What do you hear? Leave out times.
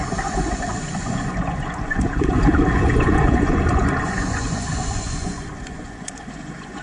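Scuba diver's regulator breathing, recorded underwater: long spells of rumbling, gurgling exhaust bubbles alternate with short hissing inhalations, repeating over several breaths.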